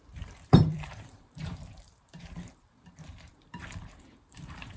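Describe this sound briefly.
Pasta salad being stirred with a spatula in a glass bowl: soft, wet squelching of rotini coated in mayonnaise dressing, in irregular strokes.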